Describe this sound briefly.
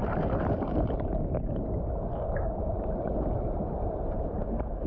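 Stream water rushing as a steady hiss of noise.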